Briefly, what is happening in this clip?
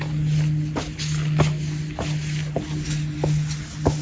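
Footsteps on a dry dirt and rocky hiking trail: irregular crunches and scuffs.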